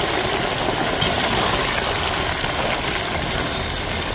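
Whole crayfish deep-frying in hot oil in a wok: a steady sizzling hiss, with one short knock about a second in.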